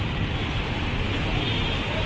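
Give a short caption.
Ashok Leyland bus engine running as the bus pulls slowly forward and turns, with steady traffic noise around it.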